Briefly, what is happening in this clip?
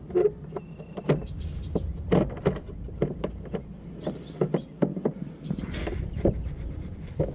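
Irregular clicks, knocks and rattles of hand work on a lawn tractor, parts and tools being handled.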